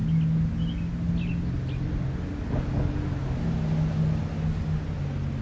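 Steady low engine hum with rumble, a few held pitches shifting slightly, with a few faint short bird chirps about a half to one and a half seconds in.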